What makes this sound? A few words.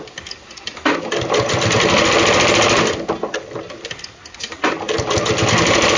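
sewing machine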